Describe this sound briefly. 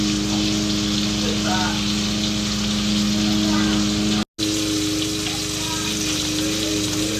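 Ham steaks sizzling in butter in a frying pan: a steady hiss, under a steady low hum and faint background speech.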